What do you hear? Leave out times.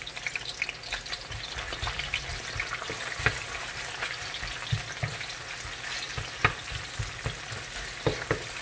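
Sliced red onion, garlic and ginger sizzling in cooking oil in a metal wok, stirred with a wooden spatula that scrapes and taps against the pan over a steady hiss.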